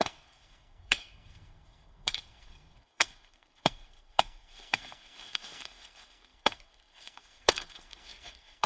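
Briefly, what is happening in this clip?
Hatchet chopping into a dead fallen tree trunk.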